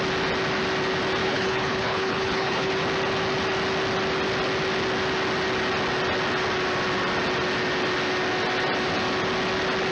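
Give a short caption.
An RC foam plane's electric motor and propeller whining steadily in flight, over a rush of wind noise.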